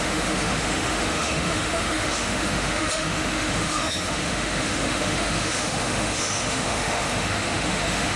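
Kobelco excavator's diesel engine running steadily, close by.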